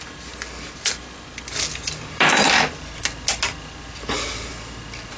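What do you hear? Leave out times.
Small screwdriver prying apart a slide cell phone's plastic and metal parts: scattered small clicks and taps.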